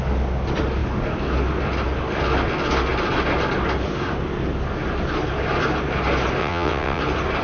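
Semi truck's diesel engine idling steadily close by, while the trailer's landing gear is wound down by its hand crank.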